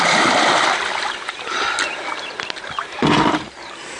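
A big carp thrashing free of the angler's hands at release, a loud splash and rush of water lasting about a second. A second, shorter splash of water comes a little over three seconds in.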